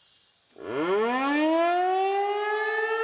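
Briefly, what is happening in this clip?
ASC T-128 rotating outdoor warning siren starting its attack signal.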